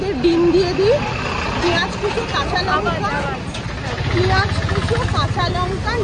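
People talking over a steady low rumble of passing vehicle traffic, the rumble growing louder about four seconds in.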